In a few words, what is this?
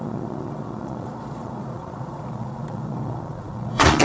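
air rifle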